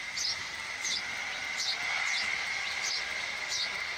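Chirping ambience: short high-pitched chirps repeat evenly, about three every two seconds, over a steady high-pitched drone.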